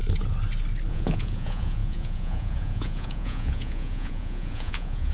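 Handling noise from a camera being moved through a car's back seat and out the open door: a steady low rumble with scattered light clicks and rattles.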